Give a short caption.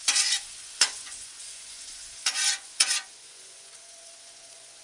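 Thin-sliced American Wagyu steak sizzling in its own rendered fat on a Blackstone steel griddle, while a metal spatula scrapes and clacks against the plate again and again, tossing the meat.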